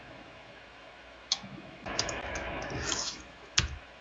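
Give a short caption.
Computer keyboard typing, faint, in short bursts of keystrokes with pauses between them.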